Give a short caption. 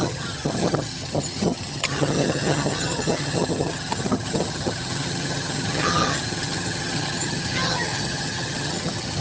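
A wooden bullock cart rolling on a dirt track, its wheels and boards rumbling and rattling continuously, over a steady low engine hum. Short shouts are scattered throughout.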